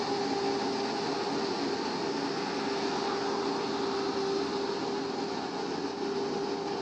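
Tractor's diesel engine running at a steady speed while it drags a harrow through a flooded paddy: a constant hum over an even rushing noise.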